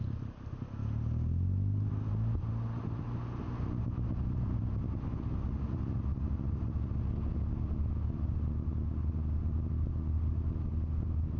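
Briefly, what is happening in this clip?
A VW MK4 GTI's 1.8T turbocharged four-cylinder engine, breathing through a turbo-back exhaust with a Thrush glasspack in place of the muffler, with a low gurgle as the car drives.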